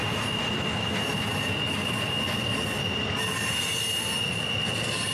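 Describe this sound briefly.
Norfolk Southern intermodal freight cars rolling past, the wheels running with a steady rumble and a single high wheel-flange squeal from the curve.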